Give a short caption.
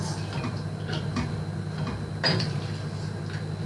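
Light, irregular clicks and ticks of a pot being set on a gas stove's grate and handled, over a steady low hum.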